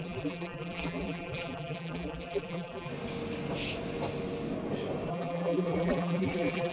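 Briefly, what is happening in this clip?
Electric tram running on its rails, with frequent clicks and rattles from the wheels over the track and a steady motor hum.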